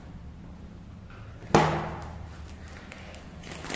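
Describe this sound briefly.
Gloved hands scooping and crumbling loose potting soil into a small plastic pot: long stretches of gritty rustling and crackling.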